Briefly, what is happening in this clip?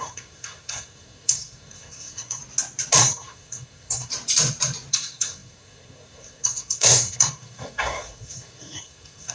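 Scattered light clicks, ticks and scraping of electrical cable and a hand tool being worked into a ceiling electrical box.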